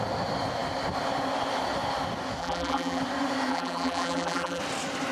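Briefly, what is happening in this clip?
Freight train hauled by a Class 66 diesel locomotive passing close on the near track: a continuous loud rumble and clatter of wagon wheels on the rails.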